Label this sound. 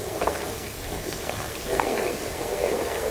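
liquid pouring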